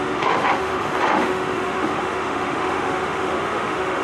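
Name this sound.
toy loader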